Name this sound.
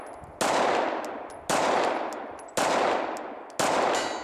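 pistol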